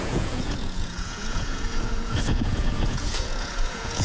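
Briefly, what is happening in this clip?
Surf washing against the jetty rocks with wind.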